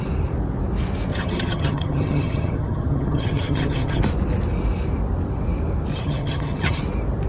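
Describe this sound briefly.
Chef's knife slicing through cooked steak on a wooden cutting board.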